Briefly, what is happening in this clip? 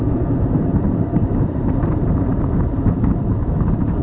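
Steady wind rushing over the camera microphone, with road and tyre noise, from a bicycle riding along.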